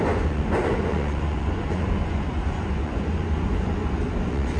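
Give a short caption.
Running noise heard inside a Yokohama Municipal Subway 4000 series car with Mitsubishi hybrid SiC-VVVF traction equipment: a steady low rumble of wheels on rail and running gear while under way.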